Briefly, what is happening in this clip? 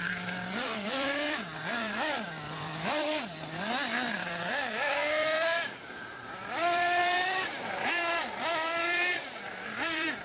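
Radio-controlled car's motor revving up and down in quick bursts as the car drives and accelerates. Its pitch rises and falls again and again, with a few short lulls.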